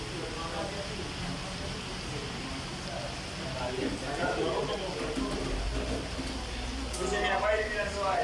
Descripción
Sonido Tónico: Lluvia, gente hablando
Señal sonora: Carros pasando y grito
Micrófono dinámico (Celular)
Altura 1.33 cm
Duración 3:13
Grabado por Luis Miguel Henao - Daniel Zuluaga Pérez
23 September 2021, ~16:00